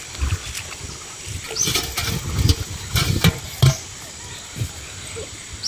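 A large aluminium cooking pot being turned upside down and set on dirt ground: rustling scrapes, then a few metallic knocks, the loudest a sharp clank about four seconds in.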